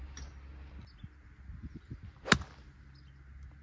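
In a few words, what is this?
golf shot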